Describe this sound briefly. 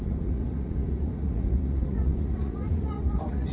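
Jet airliner cabin noise while taxiing: a steady low rumble of the engines and rolling gear.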